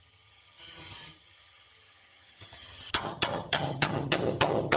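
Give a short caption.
Angle grinder running.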